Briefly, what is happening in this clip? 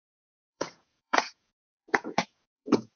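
A string of about a dozen brief pops and knocks at uneven intervals, each cut off abruptly with dead silence between, as heard over a Zoom call with noise suppression.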